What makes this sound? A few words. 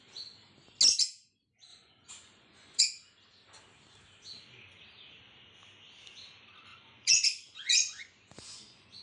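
lovebird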